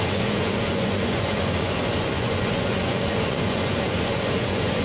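Steady low background hum with a faint hiss: room tone, with no distinct event.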